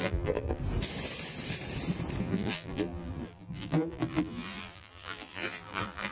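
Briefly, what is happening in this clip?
Close-up handling sounds in quick succession: foil and plastic packaging rustling and crinkling as packets are filed into a plastic basket, with many sharp clicks and knocks of items being set down.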